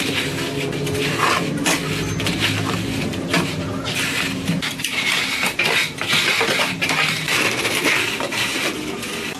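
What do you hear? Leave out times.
Metal straightedge being drawn back and forth over a wet concrete countertop while screeding it level: a gritty scraping in repeated uneven strokes.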